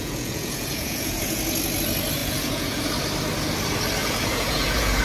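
Road traffic: vehicle engines and tyres running past on the street, the sound slowly growing louder toward the end.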